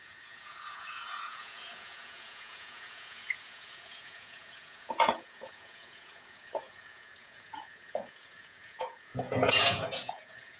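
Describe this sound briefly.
Water mixed with coconut milk poured into a wok of frying spice paste, with a faint hiss.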